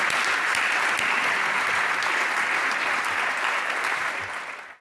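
Audience applauding, a dense run of hand claps that eases off slightly and then cuts off abruptly near the end.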